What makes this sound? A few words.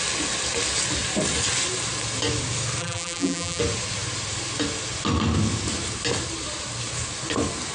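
frying pork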